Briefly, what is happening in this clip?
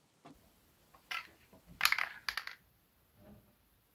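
Aerosol spray-paint can hissing in repeated bursts as it coats a hatchet head.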